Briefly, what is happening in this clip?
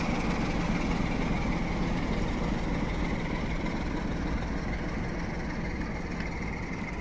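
A train's engine running steadily.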